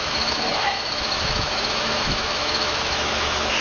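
Crickets chirping: a steady pulsing trill over a loud hiss, cut off abruptly near the end. It is the comic 'crickets' effect for the awkward silence after a joke that fell flat.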